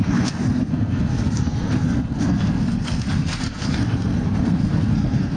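Wind buffeting the microphone of a helmet camera on a fast mountain-bike descent, a loud steady rumble, with scattered knocks and rattles from the bike over the rough dirt trail.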